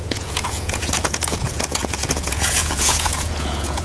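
Handling noise from a handheld camera being moved about: irregular clicks and rustles, with a brief rush of hiss partway through and a steady low hum underneath.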